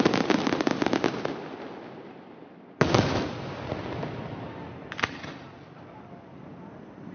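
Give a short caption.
Aerial fireworks.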